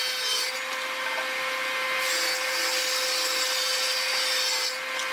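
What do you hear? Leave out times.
Table saw running with a steady hum while a board is fed through it on a jig, the blade cutting wood.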